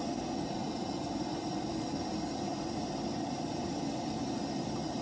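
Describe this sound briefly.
Gas burner turned up as high as it will go, running with a steady, even rushing noise under a pot of boiling sugar syrup.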